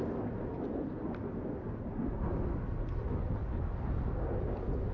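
Wind buffeting the microphone: a loud, unsteady low rumble that keeps on through the whole stretch.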